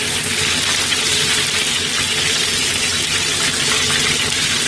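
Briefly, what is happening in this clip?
Karaage (Japanese fried chicken) deep-frying in a pot of hot oil: a steady, dense sizzle.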